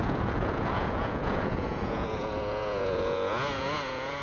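A 1/5-scale RC car's 34cc two-stroke gas engine running as the car drives. The note is rough at first, then settles into a steady buzz, its pitch wavering up and down briefly a little after halfway.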